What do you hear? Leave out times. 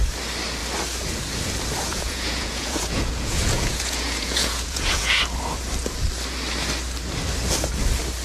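Wind buffeting a body-worn camera's microphone over the rustle of tall grass and gear as soldiers push through vegetation on foot, with occasional louder brushes and knocks.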